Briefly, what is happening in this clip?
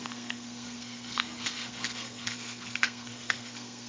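A rubber eraser rubbing back and forth over drawing paper, erasing pencil lines.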